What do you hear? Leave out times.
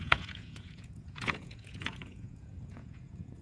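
Campfire sticks being handled: a short hiss with three sharp knocks or snaps.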